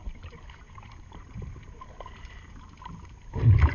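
Diver's breathing regulator underwater: a quieter stretch with small ticks and gurgles, then a loud burst of exhaled bubbles rumbling past the camera near the end.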